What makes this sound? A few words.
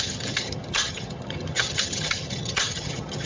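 airsoft gun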